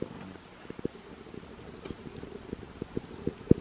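Irregular soft low knocks and clicks from a hand-held camera being moved about, the loudest a little before the end.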